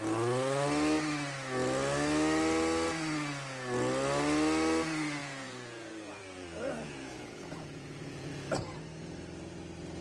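Robin NB260 brush cutter's 26 cc two-stroke engine being revved in four throttle blips, the pitch rising and falling each time, then settling to idle about six seconds in. A single sharp click comes a couple of seconds after it settles.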